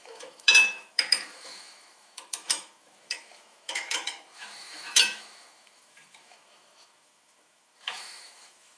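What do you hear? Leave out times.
Irregular light metallic clicks and clinks of a wrench working a hex nut and washer, clamping a V-block down on a steel drill press table.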